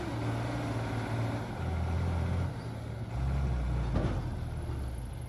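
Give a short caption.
Nissan Diesel dump truck's diesel engine running hard under load as the bogged truck tries to pull out of soft dirt.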